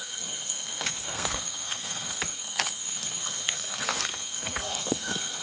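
Night insects chirring steadily at several high pitches, with scattered rustles and crackles of dry leaves and brush underfoot. A brief thin whistle-like tone comes near the start and again near the end.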